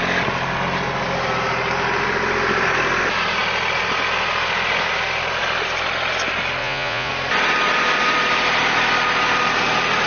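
Diesel engine of a compact tractor with loader and backhoe, running steadily. The sound changes abruptly a few times and gets louder about seven seconds in.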